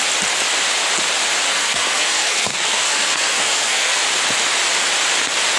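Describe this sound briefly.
Steady rain, a constant hiss with scattered individual drops ticking close by.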